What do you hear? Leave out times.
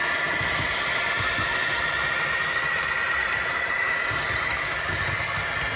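Model trains running on the layout: the steady whine of the small electric locomotive motors with the rumble of wheels on the rails.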